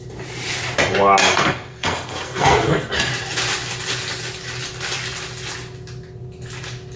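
Plastic hardware bags and small plastic parts rustling and clicking as they are handled and set down, over a steady low hum.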